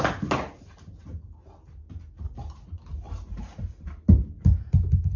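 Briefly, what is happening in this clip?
A black Shiba Inu and a black Labrador play-fighting, with growls and barks in bursts.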